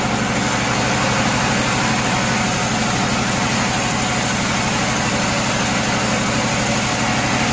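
Vertical band sawmill running with its blade sawing lengthwise through a large log as the carriage feeds it past. The sound is a steady low motor hum under an even hiss of the cut.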